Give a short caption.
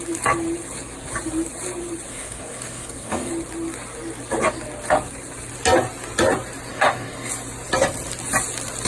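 A wooden spatula stirring and tossing diced roti pieces in a nonstick frying pan, with irregular scraping strokes over a faint sizzle.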